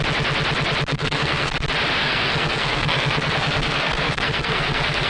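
Radio static from an analog FPV video downlink with a weak or lost signal: a steady hiss with a rapid, even buzzing pulse underneath.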